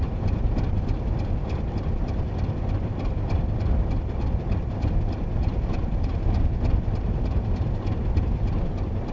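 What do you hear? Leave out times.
81 class diesel-electric locomotive hauling a loaded ore train, its diesel engine running under power with a steady, heavy low rumble as the train comes slowly on.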